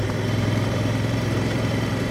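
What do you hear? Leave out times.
Honda Africa Twin's parallel-twin engine running under way at a fairly steady pace, its note dipping and rising a little with the throttle.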